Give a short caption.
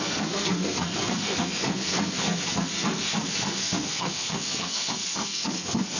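Steam locomotive working.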